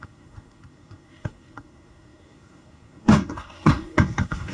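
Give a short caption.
A small ball thrown onto a hard wooden-look floor.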